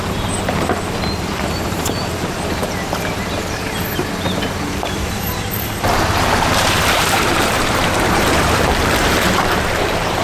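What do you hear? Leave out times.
A 4x4 SUV driving slowly over a rocky dirt track: a steady low engine hum with scattered knocks and clicks from the tyres and body on the rough ground. The sound changes abruptly a few times.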